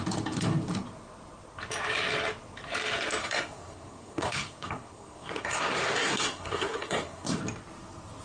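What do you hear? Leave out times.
Plastic K'nex rods and connectors clicking and snapping together as they are handled and assembled.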